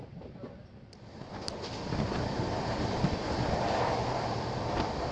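South Bihar Express passenger train running along the track, heard from a coach window: rushing air and the rumble of the coaches, growing louder about one and a half seconds in.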